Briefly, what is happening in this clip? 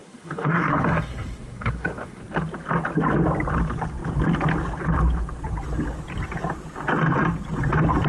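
Kayak paddle strokes splashing and water slapping against the kayak's hull, with wind rumbling on the microphone.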